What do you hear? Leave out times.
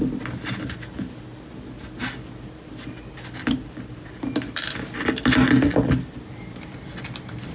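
Scattered small metallic clicks and scrapes from a Zeiss Ikon TK5 lock cylinder and its 3D-printed clip being handled.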